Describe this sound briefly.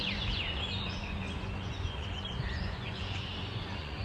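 Many small birds chirping and singing, short quick calls overlapping throughout, over a steady low background noise.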